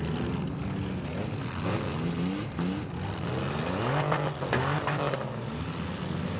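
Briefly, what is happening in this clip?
Many front-wheel-drive demolition derby cars' engines running and revving together, their pitches rising and falling over one another.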